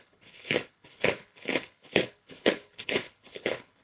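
Bubble wrap and packing tape being torn and crumpled off a boxed vinyl figure, in a run of sharp crackly strokes about two a second.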